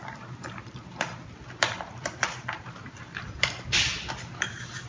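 A young dog eating from a hand-held stainless steel bowl: irregular clinks and crunches of muzzle, teeth and food against the metal, louder about two seconds in and again near four seconds.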